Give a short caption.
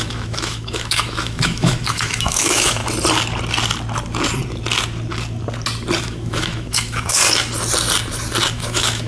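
Close-miked eating of pani puri: crisp fried puri shells cracking and crunching in the mouth.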